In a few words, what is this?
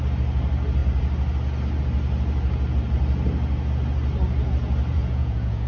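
engine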